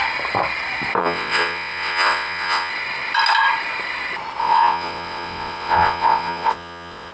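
Metal cutlery clinking and knocking against a plate: a run of light, uneven clinks, some ringing briefly, that stops abruptly near the end.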